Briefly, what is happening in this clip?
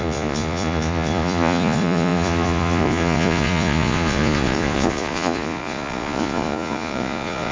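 Coaster commuter train passing close by: the bilevel cars' wheels click steadily over the rail joints while the diesel locomotive's engine runs with a steady low hum.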